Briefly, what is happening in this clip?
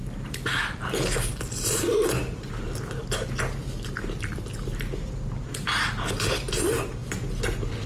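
Close-up wet chewing, biting and lip-smacking of a person eating braised pig's trotters, tearing the soft skin and meat off the bone. The smacks come in irregular clusters over a low steady hum.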